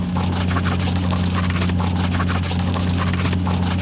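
A fingertip rubbing and scratching across a Telestrator touchscreen as it writes, a dense run of quick scratchy strokes starting about half a second in, over a steady low hum.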